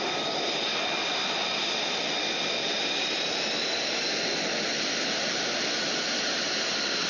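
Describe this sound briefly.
F-35A Lightning II jets' Pratt & Whitney F135 turbofans running at taxi power: a steady high whine over a wide rush of engine noise.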